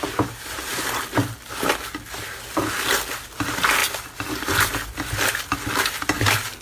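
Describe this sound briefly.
Hands squeezing, kneading and pulling apart fluffy slime: a dense run of sticky crackles, squelches and small air pops.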